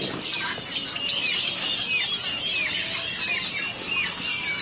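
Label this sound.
chickens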